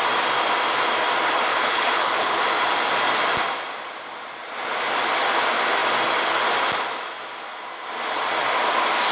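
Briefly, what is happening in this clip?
Cockpit noise of an ATR 72-600 descending on final approach: a steady hiss of airflow and engine noise from its Pratt & Whitney PW127M turboprops, with a thin high whine.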